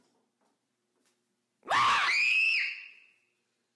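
Near quiet at first, then about two seconds in a sudden, loud, high-pitched scream of fright from someone jump-scared, its pitch sweeping up and held for about a second before trailing off.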